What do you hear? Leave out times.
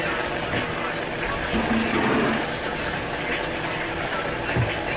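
Breaded country fried steaks frying in a skillet of oil, with pots boiling beside them on the stovetop: a steady sizzling hiss.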